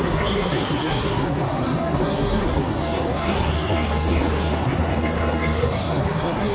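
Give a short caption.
Steady outdoor background hiss with scattered small songbird chirps and a low hum through the first part.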